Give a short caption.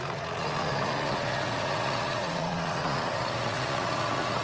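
John Deere 650K crawler dozer's diesel engine running steadily.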